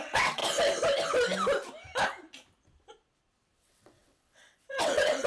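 A person in a hard coughing fit: a run of harsh coughs lasting nearly three seconds, a pause, then another bout about four and a half seconds in. The uploader puts the cough down to bronchitis.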